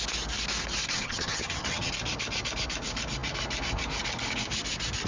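Soaked 1500-grit wet-and-dry paper rubbed back and forth over a bicycle frame's painted tube in quick, even strokes: light wet sanding that takes off the top layer of oxidised paint.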